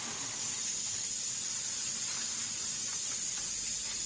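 Steady hiss of a pressure cooker venting steam on the stove, with a few faint crackles from dry yufka pieces and a plastic bag being handled.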